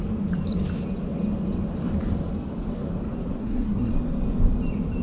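A small songbird calling a quick series of short, high, falling chirps, about two a second, over a steady low rumble that grows louder near the end.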